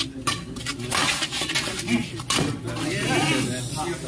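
A few sharp racket hits on a shuttlecock during a badminton rally, the loudest just over a second in and another about two and a half seconds in, over a murmur of voices.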